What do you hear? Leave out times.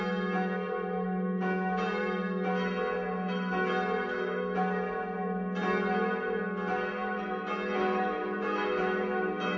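Four-bell full peal of swinging bronze church bells tuned F♯–G♯–B–D♯ (Perner, 1981), ringing with overlapping strokes.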